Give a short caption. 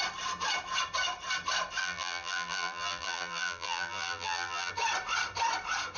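Hand hacksaw cutting through a steel shotgun barrel held in a vise, in fast, even back-and-forth strokes with a rasping metal scrape.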